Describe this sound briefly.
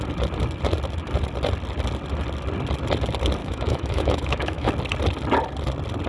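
Steady rumble of wind buffeting the microphone, with rattling and small knocks as the camera jolts over a rough dirt track at speed.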